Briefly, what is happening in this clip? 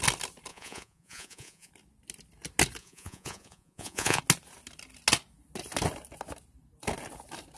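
Handling noise of plastic DVD cases and discs close to the microphone: irregular clicks, clacks and rustles with a few short pauses.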